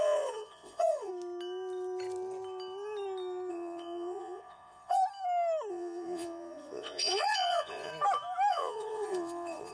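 Golden retriever howling along to ringing metal tube wind chimes: long drawn-out howls that hold a low note, then slide and waver higher about seven and a half seconds in, over the chimes' lingering tones. The chimes are struck again about seven and a half seconds in and near the end.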